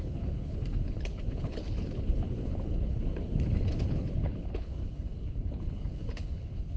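Wind buffeting the microphone of a mountain biker's camera at speed on a dirt trail, a continuous low rumble. Scattered sharp clicks and rattles from the bike over the rough ground run through it.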